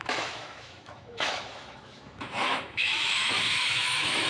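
Three short crunches of footsteps on rubble. About three seconds in, a handheld electric circular saw spins up with a rising whine and then runs steadily, cutting plywood.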